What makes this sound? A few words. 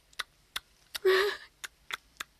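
tongue clicks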